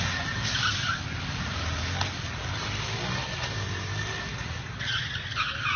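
Small motorbike engines running during stunt riding, with tyres screeching in a skid about four and a half seconds in.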